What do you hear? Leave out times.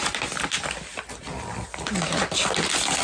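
Paper and plastic packaging crinkling and rustling as a paper insert and bags of dog treats are handled, in irregular crackly bursts.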